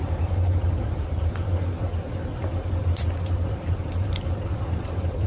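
A steady low hum under faint ticks and rustles of a metal crochet hook pulling yarn through stitches, with one sharper click about three seconds in.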